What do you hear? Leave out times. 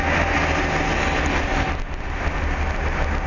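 Dense road traffic on a suspension bridge deck heard from the adjoining walkway: a steady, loud rumble of passing vehicles.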